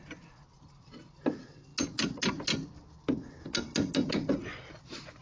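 Hammer striking nails into metal joist hangers on wooden floor joists: about a dozen sharp, irregular taps in quick clusters, beginning about a second in.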